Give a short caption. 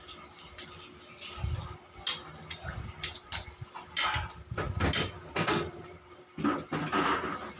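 Eating sounds: irregular clicks and crackles as a large prawn's shell is pulled apart by hand, with chewing and wet mouth noises.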